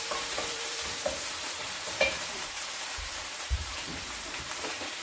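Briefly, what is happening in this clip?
Food frying in a pan, a steady high sizzle.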